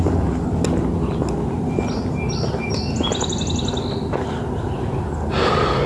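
A songbird calling faintly: a few short high chirps, then a quick high trill about three seconds in, over faint outdoor background noise. A soft rushing noise comes in near the end.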